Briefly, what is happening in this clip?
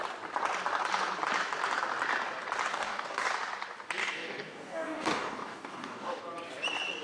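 Tennis balls being struck by rackets and bouncing, sharp pops at irregular intervals that echo in a large indoor hall, over a steady background of indistinct voices.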